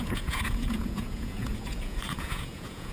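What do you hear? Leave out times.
Camera handling noise in a small jon boat: scattered light knocks and rubbing as the camera is moved about.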